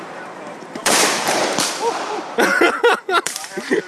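A single .357 Magnum shot from a two-shot Uberti Derringer Maverick about a second in: one sharp crack with an echoing tail that fades over about a second. Voices follow it.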